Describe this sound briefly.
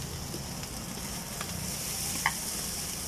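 Pork and venison sizzling over a charcoal grill.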